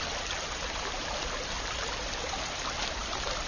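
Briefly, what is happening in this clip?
Small woodland stream flowing over stones as a faint, steady wash.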